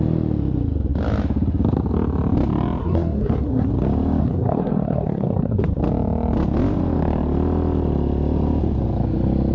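Yamaha Raptor 700 sport quad's single-cylinder four-stroke engine, heard close up from the handlebars, its pitch rising and falling again and again as the throttle goes on and off over rough trail. Occasional brief knocks and rattles come through over the engine.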